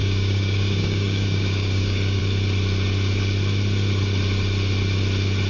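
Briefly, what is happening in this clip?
Caterpillar rubber-tracked tractor's diesel engine, heard from inside the cab, running as a steady low drone under load while pulling a field cultivator through the soil.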